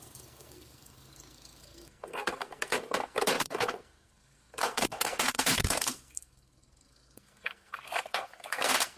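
Car tyre crushing hard plastic objects, among them a red plastic egg carton: crackling, snapping plastic in four bursts of a second or so each, with short quiet gaps between them.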